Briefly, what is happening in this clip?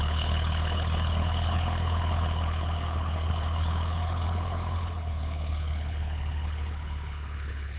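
Diesel farm tractor engine running steadily as it ploughs with a rear-mounted tiller, a deep low drone.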